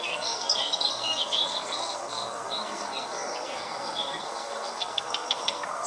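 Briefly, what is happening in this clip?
Several songbirds singing in spring woodland.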